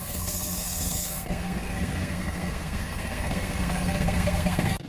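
Compressed-air spray gun hissing as it sprays paint onto a cast-metal fries cutter frame, stopping about one and a half seconds in. A steady low machine hum runs underneath and cuts off abruptly near the end.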